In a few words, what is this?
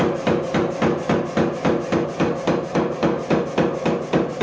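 power hammer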